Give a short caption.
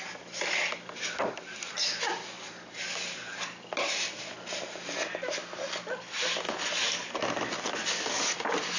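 A spoon stirring and scraping a thick mix of chocolate cookie crumbs and cream cheese in a bowl, in repeated irregular rubbing strokes.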